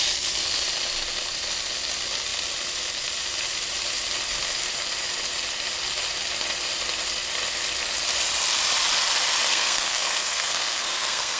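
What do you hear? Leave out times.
Thin slices of beef sizzling in the hot pan of an electric hot pot.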